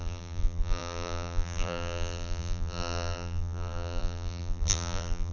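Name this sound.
breathing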